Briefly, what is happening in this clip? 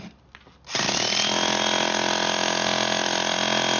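Corded electric demolition hammer chiselling into a concrete deck.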